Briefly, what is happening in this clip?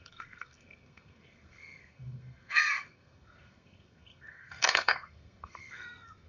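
A crow cawing several times.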